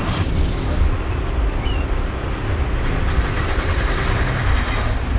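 Low, steady rumble of heavy construction machinery, with a few faint short high chirps over it.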